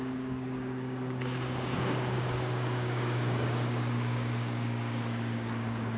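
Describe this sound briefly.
A motorboat engine drones steadily, its pitch slowly falling, over small waves washing onto the sand.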